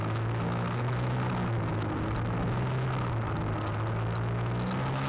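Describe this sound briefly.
Jet ski engine running at speed close to the microphone, its pitch rising and falling over and over as the throttle is worked, over the rush of water and spray from the hull.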